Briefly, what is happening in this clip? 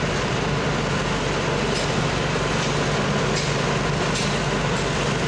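Steady engine and road noise heard from inside a vehicle moving slowly through traffic, with a low hum under it.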